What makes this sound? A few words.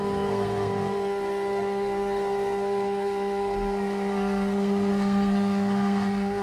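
key cutting machine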